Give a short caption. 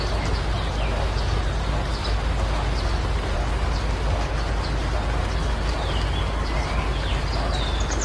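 Shallow creek rippling over pebbles, a steady rush of running water.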